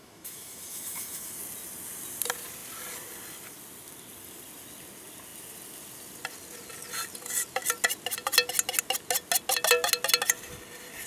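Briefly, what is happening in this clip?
A metal spoon clinks rapidly against a metal pot, stirring flour-and-water batter.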